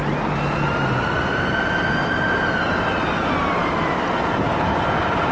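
Class 66 diesel-electric locomotive running slowly with a low rumble, overlaid by a high, thin whine that slowly sinks and rises again in pitch.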